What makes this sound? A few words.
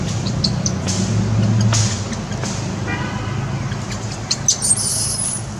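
engine hum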